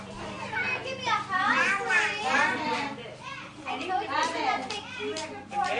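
Young children's high-pitched voices, playing and babbling with shrieks, but with no clear words.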